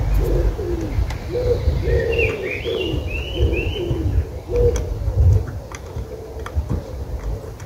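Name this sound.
pigeon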